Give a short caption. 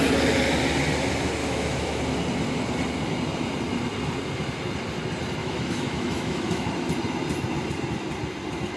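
Passenger coaches rolling past with a steady rumble of wheels on rail.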